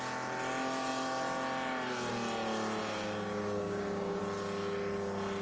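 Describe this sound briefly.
Straight-piped 8.2-litre Lamborghini V12 of a racing RIB catamaran under hard acceleration, very loud.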